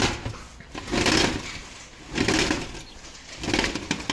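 Creaking and scraping of a window and its aluminium roller shutter being pushed back and forth by hand, in five strokes a little over a second apart.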